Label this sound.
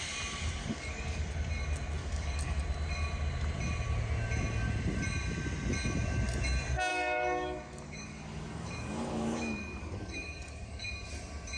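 locomotive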